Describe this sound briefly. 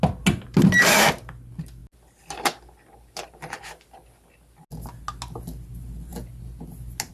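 Cordless drill/driver driving long wood screws to pull a GFCI receptacle into its wall box, run in several bursts. The motor whines up to speed and winds down each time.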